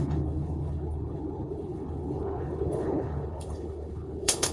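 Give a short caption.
Small sharp clicks as a 3D-printed resin bullet mold held in plier-style handles is adjusted to line up its sprue plate.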